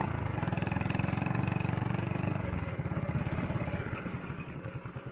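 An engine running with an even, pulsing beat, loud at first and fading away from about two and a half seconds in.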